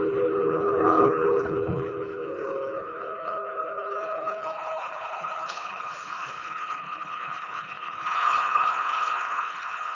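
A 1928 Victor 78 rpm orchestral record played acoustically on a Victrola with a Tungs-Tone stylus: the orchestra holds long sustained chords that shift to higher notes about four and a half seconds in, over steady record surface hiss. The hiss grows louder near the end.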